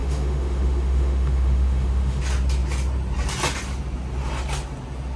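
Kitchen clatter of dishes and utensils over a steady low hum, with a cluster of sharp clinks about two and a half to three and a half seconds in, the loudest near the end of that cluster, and another clink near the end.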